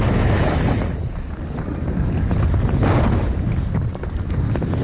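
Wind buffeting the microphone of a snowboarder's first-person camera, a steady low rumble, with surges of scraping from the snowboard sliding and turning on the snow near the start, about two and a half seconds in, and again at the end.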